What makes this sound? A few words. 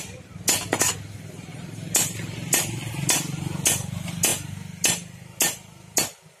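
hammer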